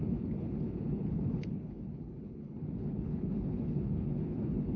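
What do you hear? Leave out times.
Steady deep roar of a jet airliner's cabin in cruise flight: engine and airflow noise.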